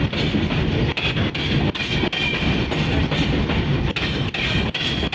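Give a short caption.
Goods train of steel hopper wagons rolling slowly past at about 20 km/h. A continuous rumble of wheels on rail is broken by irregular clicks and clanks as the wheels cross rail joints.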